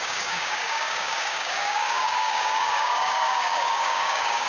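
Studio audience applauding and laughing after a comedy punchline, the applause swelling a little about two seconds in.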